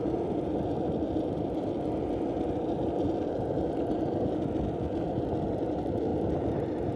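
Skateboard wheels rolling steadily over asphalt, a continuous rumble.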